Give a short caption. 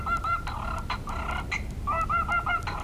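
Cockatiel beatboxing.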